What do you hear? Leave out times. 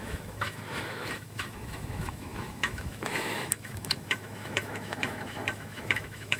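Irregular light clicks and taps.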